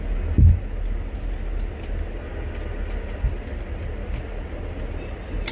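Hand iron pressing a cotton kameez neckline on a work table, sliding and being pushed down on the cloth with faint ticks, and a dull thump about two-thirds of half a second in. A steady low hum lies underneath.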